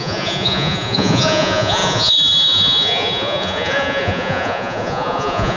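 Indoor basketball game: voices calling across a large, echoing gym and a ball bouncing, with one steady high whistle blast of about a second a little over one and a half seconds in, the sign of a referee stopping play.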